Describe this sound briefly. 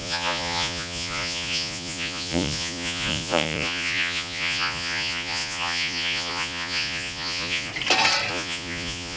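Battered chicken pieces sizzling steadily in hot oil in an iron wok.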